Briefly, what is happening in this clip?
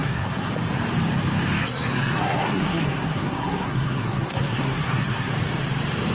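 A steady low motor rumble, like nearby traffic.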